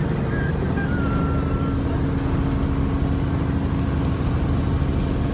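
Helicopter running: a loud, steady mechanical hum with several fixed low tones over a continuous noisy drone.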